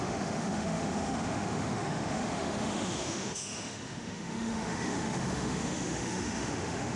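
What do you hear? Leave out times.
Go-karts running laps on an indoor track: a steady motor drone whose pitch slowly rises and falls as karts speed up and pass.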